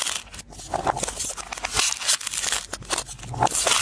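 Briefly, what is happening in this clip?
Scissors cutting through dried clay.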